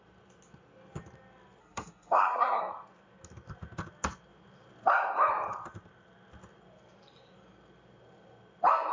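A dog barking in short bouts a few seconds apart: single barks and a quick double bark. Scattered light clicks and taps fall between the barks.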